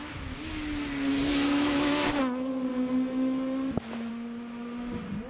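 Rally car passing flat out. Its engine note gets loudest about two seconds in, drops in pitch as it goes by, and carries on as it pulls away, with a single sharp crack about three and a half seconds in.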